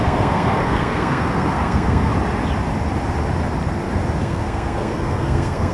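Steady low rumble of outdoor background noise, with a few faint short high chirps.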